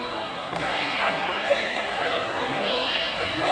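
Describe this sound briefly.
Players' voices calling out in an echoing sports hall, with the knocks of balls bouncing and being kicked on the floor.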